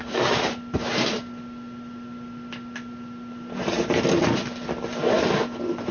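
A small knife slitting packing tape on a cardboard box, with scraping and rustling of tape and cardboard in short bursts. There are two brief bursts around half a second and half a second in, and a louder stretch about three and a half seconds in.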